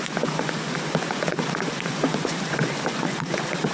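Rain falling, with individual drops ticking sharply at irregular intervals over a soft steady patter.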